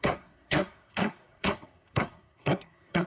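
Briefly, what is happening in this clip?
Cleaver chopping long beans on a wooden chopping board.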